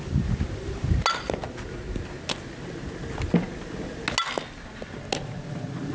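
Sharp pops and cracks of a softball being hit and smacking into leather gloves during infield ground-ball drills, a few separate strikes one to three seconds apart, two of them close together about four seconds in.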